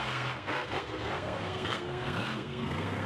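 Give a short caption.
Racing monster truck engines revving hard, their pitch climbing and falling as the trucks accelerate and lift off, with more than one engine heard at once.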